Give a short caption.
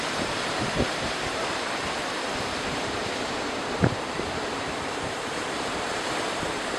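Mediterranean surf breaking and washing over low rocks in a steady rush, with wind blowing across the microphone.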